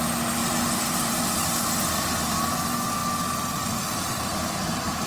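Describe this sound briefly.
Yanmar AG600A rice combine harvester running as it cuts rice, its diesel engine and threshing machinery giving a steady drone.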